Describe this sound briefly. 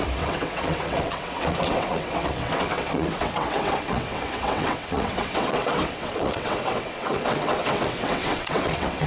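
Candy GO4 1274 GrandO Plus washing machine tumbling a load of cushions during the wash: a steady motor hum under irregular thuds and water sloshing, which stops abruptly as the drum pauses.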